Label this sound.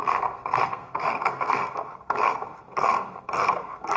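ratchet wrench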